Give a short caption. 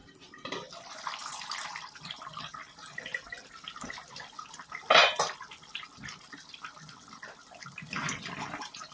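Chicken curry simmering in a wide steel pan, the gravy bubbling and crackling while a spatula stirs and scrapes through it; this is the chicken being cooked down in its water for a bhuna.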